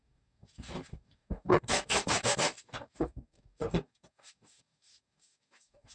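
A quick run of short rubbing strokes, about six a second, followed by a few single strokes.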